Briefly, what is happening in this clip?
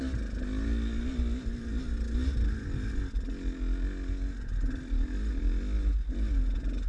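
KTM enduro dirt bike engine revving up and down repeatedly as it rides a rough, rocky trail, with sharp knocks and clatter from the bike over stones and a heavy wind rumble on the microphone.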